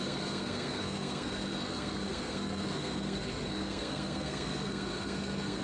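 Plastic pipe extrusion line running: a steady machine drone with a constant low hum and a faint high whine.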